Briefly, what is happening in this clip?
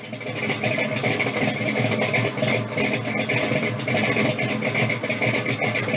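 Car engine running, with a dense, steady pulsing rumble.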